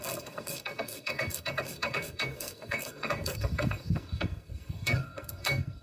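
Socket ratchet clicking in quick runs of sharp clicks as it turns a bolt on an ATV's rear brake caliper, refitting the caliper, with a couple of louder clicks near the end.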